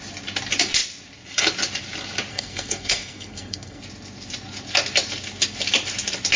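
Disposable gloves being taken from their packet and tugged onto the hands: irregular rustling and crinkling with a few sharp snaps, the sharpest about two and a half seconds in.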